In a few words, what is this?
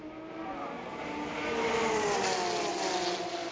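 race car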